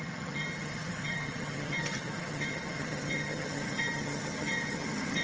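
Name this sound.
passenger train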